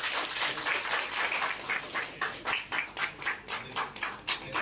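A small group of people applauding. The clapping becomes a steadier rhythm of about four claps a second from about two seconds in.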